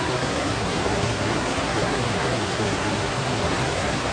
Sound effects > Natural elements and explosions
Albi Damn from the lavoire - MKE600 vs NT5
Subject : Albi's dam taken from the no longer functional washhouse at the north of river. Date YMD : 2025 June 28 Location : Albi 81000 Tarn Occitanie France. Hardware : Tascam FR-AV2 MKE600 on left channel, Rode NT5 on right channel. Weather : Sunny and very hot (38°c during the day) 40% humidity, little to no wind.
2025, 81000, Albi, dam, France, FR-AV2, hypercadrioid, june, MKE600, noise, NT5, Occitanie, Outdoor, Rode, Sennheiser, shotgun-mic, Tarn, Tascam, water, white-noise